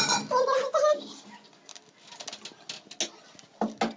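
A steel lid clinks onto a steel kadai, followed by a few light metallic clicks of kitchen utensils. There is also a short vocal sound near the start.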